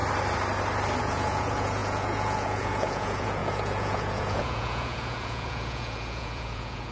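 Farm tractor's diesel engine running steadily as it pulls past and away. Its note shifts about four and a half seconds in, then it gradually fades.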